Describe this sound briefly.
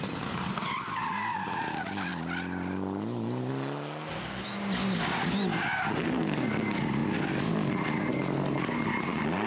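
Rally cars driven flat out, one pass after another. Engines rev up steeply through the gears with quick shifts, over tyres skidding on the loose road surface.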